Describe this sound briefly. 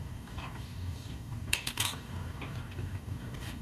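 A few light clicks and taps from laptop parts being handled: a small circuit board on its ribbon cable being set down and the plastic chassis being touched.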